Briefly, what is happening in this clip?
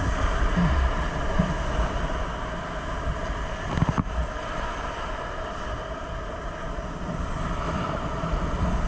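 Whitewater rapids rushing around a kayak, a steady roar with low rumbling wind noise on the microphone.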